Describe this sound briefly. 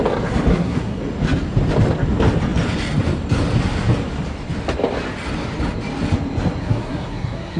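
Train passing on the rails.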